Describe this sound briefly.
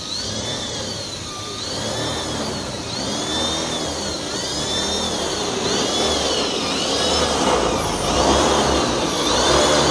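A handheld power drill whining as it drives screws into corrugated metal sheeting.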